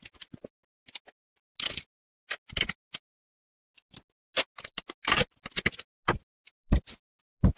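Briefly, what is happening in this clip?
Irregular clicks and knocks of steel parts, bolts and washers being handled and fitted together as a painted steel carriage for an angle-grinder stand is assembled by hand, with short pauses between.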